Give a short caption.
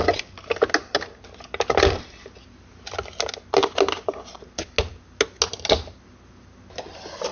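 Plastic storage cases and food packages clacking and knocking as they are set into a refrigerator, in scattered taps and a few sharper knocks.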